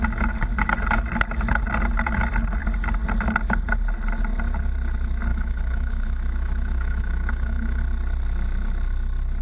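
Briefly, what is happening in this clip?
Off-road vehicle engine running steadily while driving over a rocky trail.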